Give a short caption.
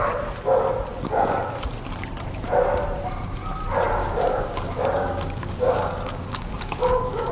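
Dog barking and yipping in short pitched calls, repeated over and over in quick clusters.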